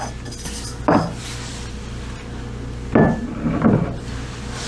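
Bottles and containers being set down and handled on a kitchen countertop: four short knocks, two of them close together about three seconds in.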